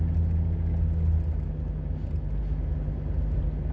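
Car engine and tyre noise heard from inside the cabin while driving: a steady low drone that eases slightly about one and a half seconds in.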